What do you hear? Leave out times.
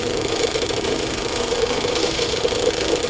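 Wood lathe motor running with a steady hum while the Sorby RS 3000's cutting head moves in and out against the spinning maple, adding a fast rattling buzz.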